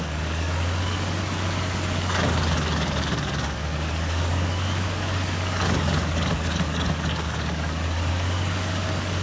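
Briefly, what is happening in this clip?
Doppstadt DH 812 Q wood chipper and the tractor driving it, running under load with a heavy, steady drone that wavers in pitch.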